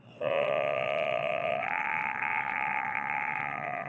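A man holding one long wordless vocal note, a chant-like drone that starts about half a second in and steps up to a higher pitch about two seconds in.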